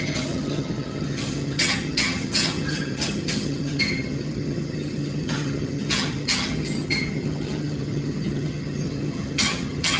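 Farrier's hammer striking steel, ringing sharply in short runs of three or four blows several seconds apart, over a steady low rumble.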